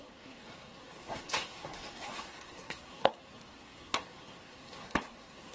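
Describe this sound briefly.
Wooden spoon knocking and scraping against metal loaf pans and a stainless steel mixing bowl as cake batter is scraped out and spread.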